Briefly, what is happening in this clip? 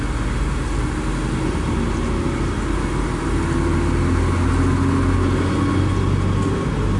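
NJ Transit GP40PH-2B diesel locomotive running steadily as its train approaches through switches in heavy rain, a low engine drone under the steady hiss of rain, getting a little louder as it nears.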